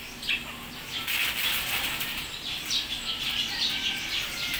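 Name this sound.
fish toy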